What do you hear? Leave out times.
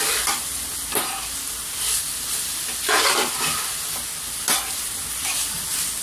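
Pork cubes with garlic and onion sizzling in a nonstick pan, frying in their own rendered fat, as a metal spoon stirs and scrapes them around the pan.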